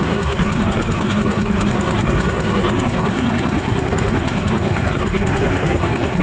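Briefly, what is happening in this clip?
Kubota combine harvester's diesel engine running hard with a fast, steady clatter while the machine is bogged in deep mud.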